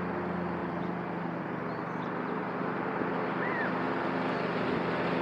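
Cub Cadet ZTS1 zero-turn mower engine running steadily at a distance while mowing tall grass and weeds, slowly getting louder as it approaches. A faint short chirp is heard about three and a half seconds in.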